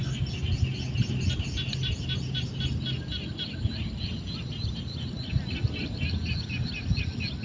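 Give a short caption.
A chorus of frogs calling, a dense, rapidly pulsing trill that goes on throughout.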